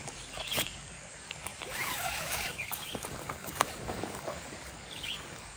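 Camping gear and bags being handled and shifted: rustling with a few sharp clicks and knocks, the loudest about three and a half seconds in, over the steady rush of a forest stream.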